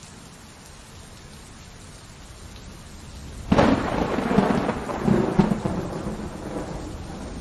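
Steady rain, then a sudden thunderclap almost three and a half seconds in that rumbles on for a few seconds and slowly fades.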